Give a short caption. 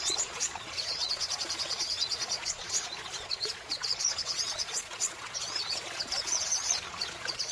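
Heavy rain with water pouring and splashing, a steady rushing hiss. Over it a small bird calls with high chirps.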